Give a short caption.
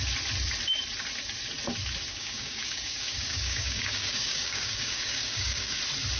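Hot cooking oil sizzling steadily in a large pot on the stove, a continuous high hiss.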